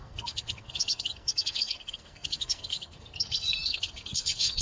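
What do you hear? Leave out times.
European goldfinch singing: a long, rapid, nearly unbroken run of high twittering notes and trills with only brief pauses, and occasional low thumps underneath.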